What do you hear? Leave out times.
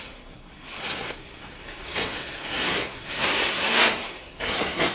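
Thin plastic wrapping crinkling and rustling in a series of short, uneven bursts as it is pulled open and a furry handbag is drawn out of it.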